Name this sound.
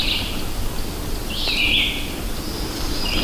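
bird song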